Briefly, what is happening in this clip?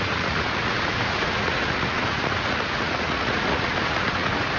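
Heavy rain pouring down, a steady even hiss of falling water.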